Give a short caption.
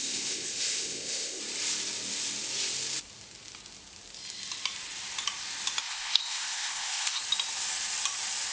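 Vegetables and kimchi sizzling as they stir-fry in an enamelled cast-iron skillet, a wooden spatula scraping and clicking against the pan.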